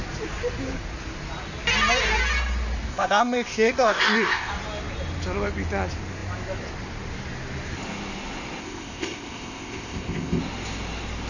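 Street traffic: vehicle horns honking a couple of times in the first half, over a low, steady rumble of passing vehicles.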